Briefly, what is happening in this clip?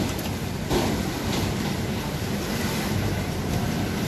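Industrial sewing machines running on a garment factory floor.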